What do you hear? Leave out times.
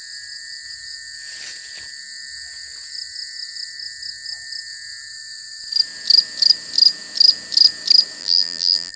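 Night chorus of crickets and other insects, a steady high chirring.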